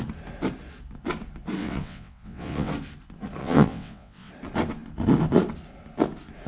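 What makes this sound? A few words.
handling noise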